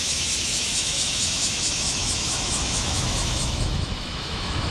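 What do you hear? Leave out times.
Car on the move: steady road and tyre noise with engine rumble.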